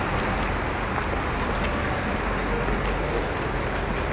Dieffenbachstraße, Berlin, Deutschland - Soundwalk Dieffenbachstrasse
Soundwalk: Along Dieffenbachstrasse
Friday afternoon, sunny (0° - 3° degree)
Entlang der Dieffenbachstrasse
Freitag Nachmittag, sonnig (0° - 3° Grad)
Recorder / Aufnahmegerät: Zoom H2n
Mikrophones: Soundman OKM II Klassik solo
Berlin, Germany, February 2018